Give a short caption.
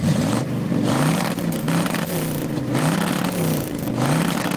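A classic Ford Thunderbird's V8 is revved through its exhaust.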